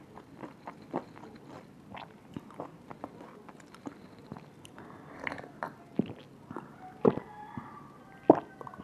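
Close-miked swallowing as water is drunk from a glass: a run of soft mouth and throat clicks, with a few louder gulps in the second half.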